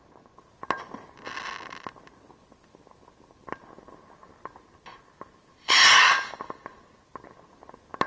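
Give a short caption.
Three fireworks launched right beside the microphone, evenly spaced, each one a loud, short whoosh.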